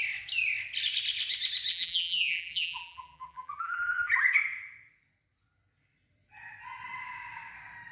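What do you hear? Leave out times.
Male white-rumped shama singing.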